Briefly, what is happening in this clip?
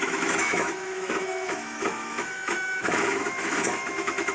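Home-built CoreXY 3D printer printing PLA at very high speed and acceleration: a fast, dense mechanical buzz from the motors and carbon-fibre gantry.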